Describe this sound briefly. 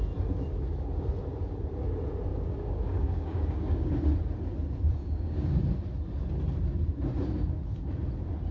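Market-Frankford Line elevated train running along the track, heard from inside the car: a steady rumble of wheels on rail with clicks over the joints and switches.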